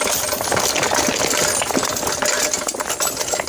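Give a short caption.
Mountain bike rolling over a loose rocky path: rapid ticking from the freewheel hub along with the rattle of the bike and its handlebar gear over the stones.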